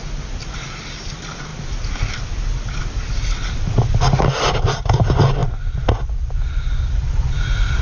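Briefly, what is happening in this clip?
Footsteps crunching on a loose gravel dirt road, with wind rumbling on the microphone.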